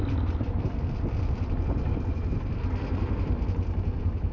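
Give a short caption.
Motorcycle riding through city traffic: a steady engine drone with road and traffic noise around it.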